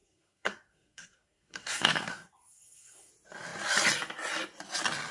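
A dried pig ear being scraped and slid across a hardwood floor by hand. There is a sharp knock under a second in, a short scrape about two seconds in, and a longer scraping stretch in the second half.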